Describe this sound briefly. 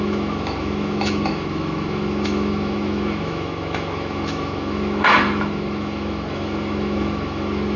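A metal spoon clinking and scraping against glass bowls of gari: a few sharp clinks.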